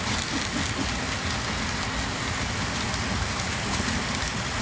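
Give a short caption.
Fifty-car HO scale model train, pulled by two Canadian National GP-9 model locomotives, rolling along the track: many small metal wheels on the rails make a steady, dense rattle with fine clicks running through it.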